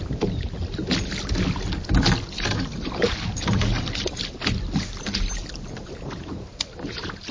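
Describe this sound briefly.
Kayak paddle strokes splashing in the water, with irregular sharp splashes and knocks, over wind on the microphone.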